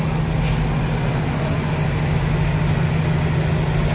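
Steady low hum of an idling engine, running evenly without change.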